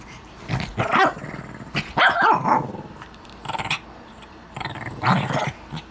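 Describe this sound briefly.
Shih Tzu growling and giving short barks in separate bursts.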